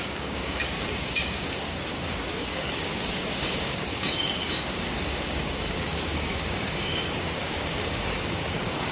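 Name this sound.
noise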